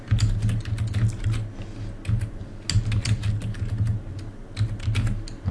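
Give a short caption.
Typing on a computer keyboard: irregular runs of keystroke clicks, over a low hum that comes and goes.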